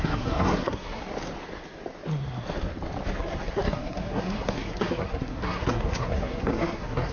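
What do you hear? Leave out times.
Mountain bike ridden fast down a dirt singletrack: tyres rumbling over the ground and the bike clattering over bumps, with wind buffeting the microphone.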